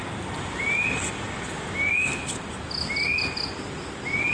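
Night animal calls: a short rising chirp repeated about once a second, with a brief higher trill of quick pulses about three seconds in, over a faint background hiss.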